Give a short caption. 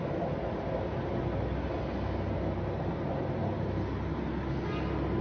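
Jet warplanes flying high overhead: a steady, unbroken low rumble.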